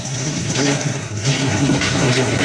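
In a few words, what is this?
water tap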